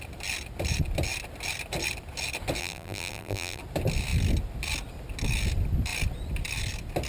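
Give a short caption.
Hand ratchet wrench clicking as a bolt is turned out of the engine's timing components.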